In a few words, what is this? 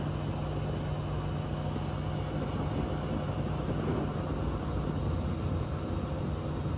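boat engine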